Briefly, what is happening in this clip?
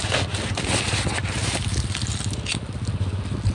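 Dry twigs and leaves crackling and snapping in scattered sharp clicks as someone moves through brush under trees, over a low steady hum.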